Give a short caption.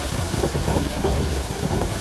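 Rough Baltic Sea surf breaking and washing over the concrete tetrapod blocks of a breakwater in a steady, dense rush. Strong wind buffets the microphone, adding a heavy low rumble.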